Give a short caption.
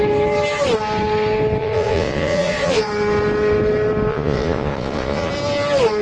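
Road-racing motorcycles passing at full speed one after another, about a dozen times. Each engine note rises slightly as the bike approaches and drops sharply in pitch as it goes by.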